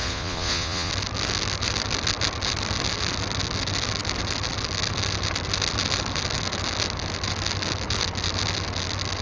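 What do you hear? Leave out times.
Motorcycle riding on a loose gravel track.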